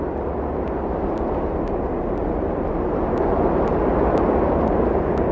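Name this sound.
noise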